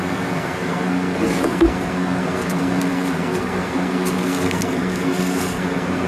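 A steady low machine hum, like a running fan, with one sharp click about one and a half seconds in and a few faint light clicks and scrapes later on.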